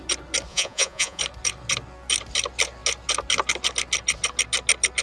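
Socket ratchet clicking in a fast, even run as a master cylinder mounting nut is loosened off the brake booster stud; the clicks quicken near the end.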